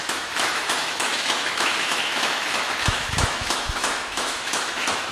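Congregation clapping: a steady run of hand claps at an even pace. A few dull low thumps come about three to three and a half seconds in.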